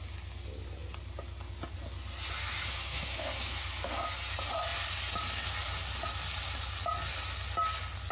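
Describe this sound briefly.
Sautéed vegetables sizzling in a hot cast-iron skillet as a wooden spoon scrapes them out onto a glass plate.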